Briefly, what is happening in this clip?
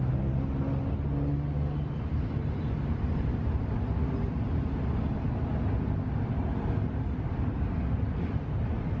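Steady low rumble of road traffic.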